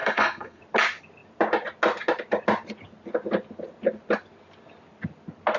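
Torx screwdriver driving screws into a dishwasher's stainless steel inner door panel by hand: irregular light clicks and scrapes of the bit and screws on sheet metal.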